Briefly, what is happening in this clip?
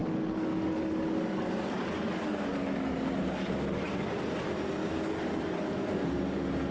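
An engine running continuously.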